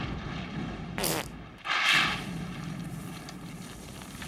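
A sudden, long, loud rumble like rolling thunder, starting at once and running on, with two sharper bursts about a second and a half and two seconds in.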